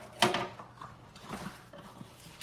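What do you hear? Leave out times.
Parchment paper being pulled from its box and a sheet drawn free.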